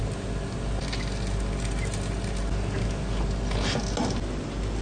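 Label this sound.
sizzling water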